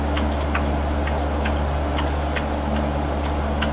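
Steady low room hum with light ticks, roughly two or three a second, at uneven spacing.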